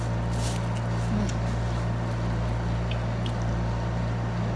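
Steady low hum of a window air conditioner running, with faint eating sounds from rice being chewed and handled by hand.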